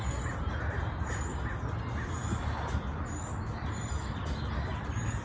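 A bird calling repeatedly with short, high calls about once a second, over a steady low background noise.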